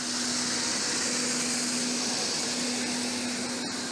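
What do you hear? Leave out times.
KAMAZ street sweeper truck working along the curb: its engine running with a steady hum while the rotating gutter brush scrubs the road edge.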